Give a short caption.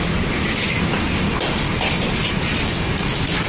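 Dogs' claws clicking and pattering on a tiled floor as several dogs move about.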